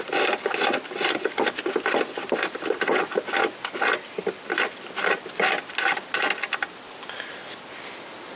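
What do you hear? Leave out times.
Hand socket ratchet clicking in rapid runs, with short pauses between them, as a 10 mm mounting bolt of the windshield wiper linkage pivot is unscrewed.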